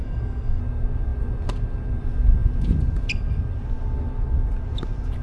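Steady low outdoor rumble with a few scattered sharp taps of a tennis ball bouncing on a hard court.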